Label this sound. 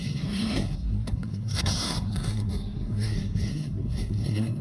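spatula scraping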